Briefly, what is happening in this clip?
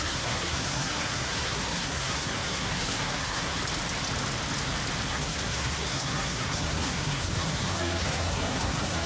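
Steady rain falling on shrubs, a lawn and a wet street.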